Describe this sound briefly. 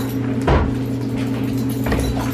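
Scattered knocks and clunks of household items being handled and moved, a stepladder among them, over a steady low hum.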